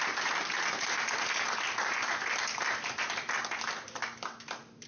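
Audience applauding: many people clapping together, starting suddenly, thinning out about four seconds in, with a few last scattered claps before it dies away.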